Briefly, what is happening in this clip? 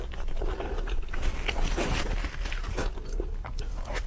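Close-up eating sounds: a person chewing and biting food, with many short clinks of chopsticks against a glass bowl.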